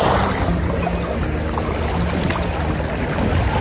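Small sea waves washing and lapping against shoreline rocks, with a swell of wash about the start and a few faint ticks.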